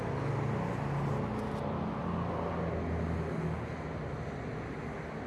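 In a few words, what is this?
traffic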